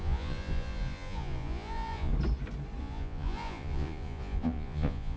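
Electric forklift running with a stack of OSB boards on its forks: a low motor hum with whines that rise and fall in pitch, and two sharp knocks about four and a half seconds in.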